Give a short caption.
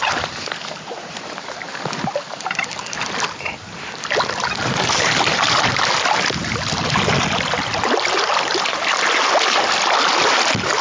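A hooked rainbow trout splashing and thrashing at the water's surface in repeated bursts as it is played in and netted.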